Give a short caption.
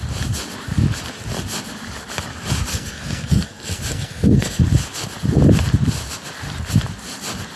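Footsteps of someone walking barefoot on grass.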